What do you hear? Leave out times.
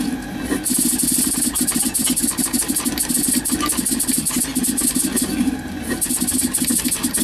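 Stepper motors of a homemade pen plotter driving the pen carriage as it draws, a steady buzzing chatter of rapid steps.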